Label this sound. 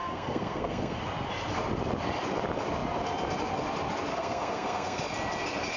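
subway train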